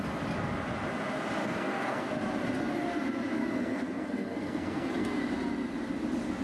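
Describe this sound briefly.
Tatra KT4 articulated tram running in on street track and slowing for a stop.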